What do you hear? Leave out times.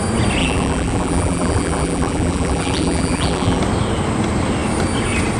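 Outdoor ambience: a steady low rumble under a constant high-pitched whine, with a few faint short chirps.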